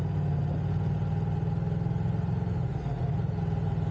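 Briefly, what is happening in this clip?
Motorcycle engine running on the move.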